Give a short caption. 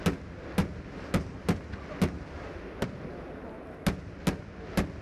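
Daytime aerial fireworks.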